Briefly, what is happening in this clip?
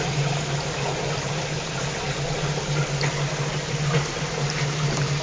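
Water running steadily in a fish-holding water tank, a continuous trickling flow with a steady low hum beneath it.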